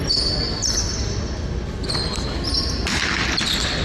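A jai alai pelota striking the court walls and floor: several sharp knocks, each with a short echo in the big hall. High squeaks run between the knocks.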